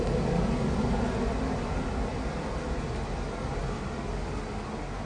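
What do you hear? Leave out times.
Basement heating boiler running.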